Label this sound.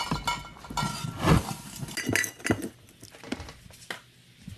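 welding torch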